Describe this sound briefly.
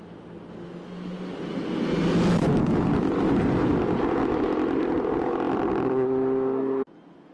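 Rally cars running flat out on a stage, engines revving high with abrupt gear changes, in several short cut-together passes.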